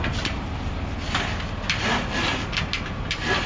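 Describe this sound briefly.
Load-securing gear being handled on a curtainsider trailer deck: ratchet straps and wooden slats rubbing and scraping, with irregular knocks of wood, over a steady low hum.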